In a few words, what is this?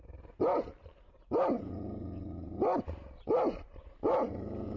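dog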